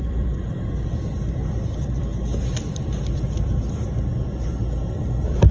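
Steady low whir of a heat gun warming a rubber valve-stem stabilizer grommet on a steel wheel. A single sharp knock near the end.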